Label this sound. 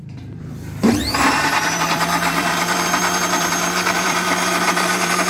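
mixer grinder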